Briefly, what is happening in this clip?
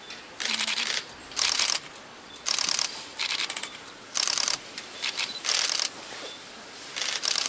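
Camera shutter firing in bursts of continuous shooting.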